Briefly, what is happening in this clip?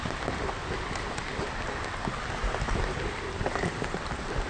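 Rain falling steadily, with individual drops striking sharply close by, scattered irregularly through the steady patter.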